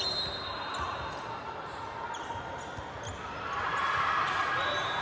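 Echoing volleyball-hall ambience: players' and spectators' voices with the thuds of balls bouncing on the hardwood court. A high steady whistle tone sounds near the start and again near the end, and the voices swell about four seconds in as a player serves.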